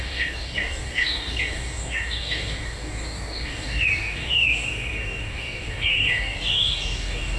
Forêt domaniale du Montcel, vaste espace forestier, fréquenté par les grives et de nombreux oiseaux. La cloche du Montcel.